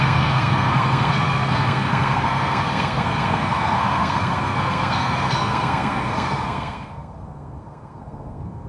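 Freight train of empty flat wagons rolling past on the rails, a steady rumble with a few faint clicks from the wheels. It cuts off sharply near the end to quiet open-air ambience.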